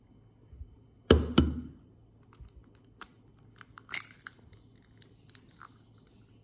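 A raw egg knocked twice sharply to crack its shell, followed by light, scattered clicking and crackling as the shell is pulled open and the egg drops into the bowl.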